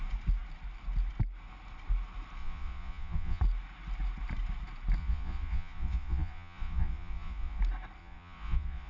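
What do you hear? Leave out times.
Wind buffeting a helmet-mounted action camera as a downhill mountain bike runs at speed over a rough dirt track, with the bike's tyres on loose dirt and frequent knocks and rattles from the bike over bumps.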